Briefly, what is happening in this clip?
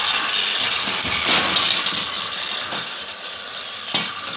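Arc welding on the cage's steel frame: a steady crackling hiss that slowly fades, with a few sharp clicks.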